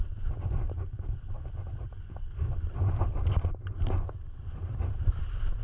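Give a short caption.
Skis running and carving over packed snow, with heavy wind buffeting on the action camera's microphone and scattered clicks of the skis and poles.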